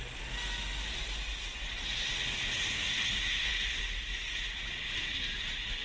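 California Screamin' roller coaster train running along its steel track: a loud, steady rumble with wind rush across the rider's head-mounted microphone, and a single sharp clank near the end.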